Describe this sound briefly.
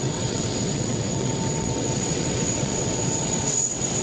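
Airbus A380's four Rolls-Royce Trent 900 jet engines running at taxi power.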